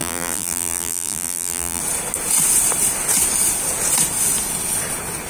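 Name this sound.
hoe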